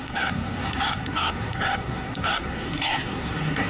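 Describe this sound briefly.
A telephone number being dialled on a keypad.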